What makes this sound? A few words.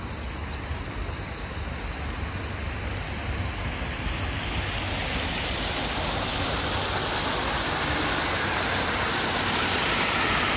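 waterfall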